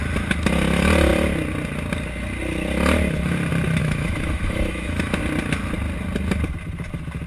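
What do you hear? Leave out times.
Dirt bike engine running under load on a rough trail, its revs rising and falling with the throttle, with clatter and scraping from the bike over rocks and ruts.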